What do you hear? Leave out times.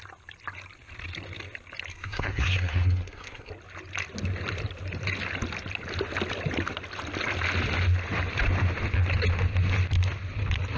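Rushing whitewater and spray against a surfboard-mounted GoPro as the board rides a wave, with wind buffeting the microphone.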